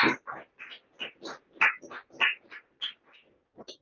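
Small audience applauding, heard as a choppy run of separate claps, a few each second, with silent gaps between many of them.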